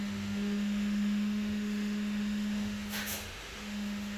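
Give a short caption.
A steady low hum, one unchanging tone with a fainter overtone above it, with a couple of faint clicks.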